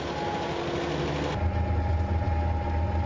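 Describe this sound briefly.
Farm tractor engine running while it pulls a Vermeer round baler picking up windrowed hay.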